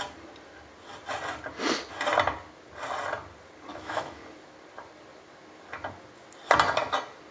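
Hand thread tap and T-handle tap wrench being backed out of a freshly cut thread in an oil sump pan and handled: a series of short scraping, rasping strokes of metal on metal, then a sharp click about six and a half seconds in, the loudest sound.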